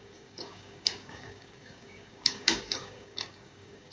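Sounds of eating crisp masala dosa by hand: a few short, sharp crackles and clicks, scattered, with several close together about halfway through.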